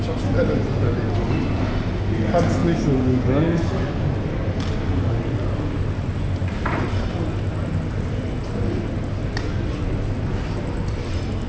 Bremen, Hauptbahnhof, main station - station walk
walking through Hauptbahnhof Bremen
(Sony PCM D50, Primo EM172)
Bremen, Germany, 1 May 2018